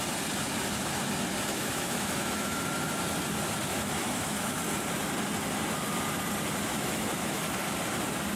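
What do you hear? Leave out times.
Claas Lexion 7500 Terra Trac combine harvester threshing soybeans: its engine and threshing machinery running steadily under load, a dense, even drone.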